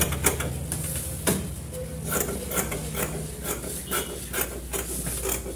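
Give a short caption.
Scissors cutting through suit lining fabric: a run of irregular snips with the blades clicking as they open and close, over a low steady hum.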